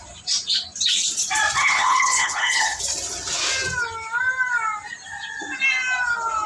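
A large plant pot dragged across a tiled floor, a rough scraping that starts about a second in and lasts a few seconds. Over it an animal calls loudly in long wavering cries, the last one falling in pitch near the end.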